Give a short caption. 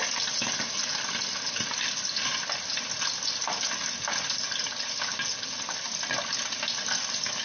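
Mackerel fillets frying in oil in a pan, a steady sizzle thick with crackles.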